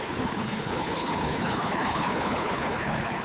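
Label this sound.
traffic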